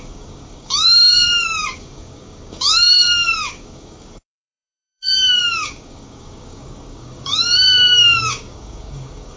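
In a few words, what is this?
kitten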